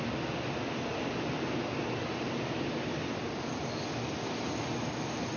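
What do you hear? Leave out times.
N700 series Shinkansen train running slowly into a terminal platform as it comes to a stop: a steady rumble of wheels and running gear.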